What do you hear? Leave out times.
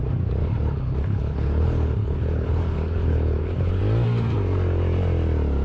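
Suzuki GS150SE motorcycle's single-cylinder four-stroke engine pulling uphill on a rough stony track, its note rising and falling with the throttle.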